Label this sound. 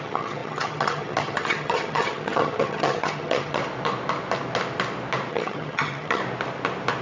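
spoon tapping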